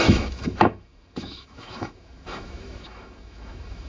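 Paperback books being set on a shelf and pushed into line: a brief rustle, one sharp knock just under a second in, then a few faint taps as the books are nudged into place.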